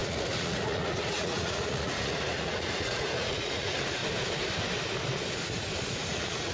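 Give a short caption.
Train running along the tracks, heard from inside a passenger carriage: a steady rumble with clickety-clack of wheels over rail joints.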